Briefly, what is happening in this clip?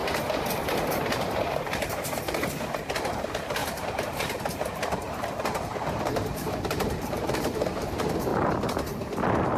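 Diesel locomotive running along the line, heard from the open cab side with heavy wind on the microphone.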